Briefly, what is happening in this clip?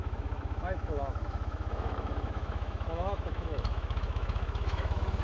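Small tractor's engine running steadily as it drives, a constant low rumble, with voices faintly talking over it at times.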